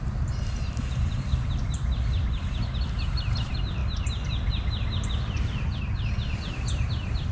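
A bird singing a long rapid trill of short high notes, about five or six a second, starting about half a second in, with a few higher chirps above it, over a steady low rumble.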